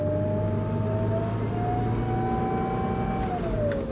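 1988 Porsche 944 Turbo's turbocharger howling under acceleration over the engine's running, a single tone rising slowly in pitch, then falling away near the end. The sound is the sign of a turbo making no boost because the fins of its compressor wheel are broken off, leaving the wheel spinning wildly and doing no work.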